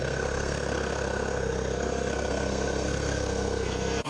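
Dirt bike engine idling steadily at an even pitch; about four seconds in the sound breaks off abruptly into a different engine sound.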